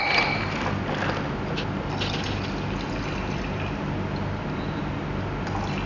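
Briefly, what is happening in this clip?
Water scooped from a plastic bucket with a glass beaker and ice water poured back in to cool it, in several short splashing bursts with light clinks of glass and ice.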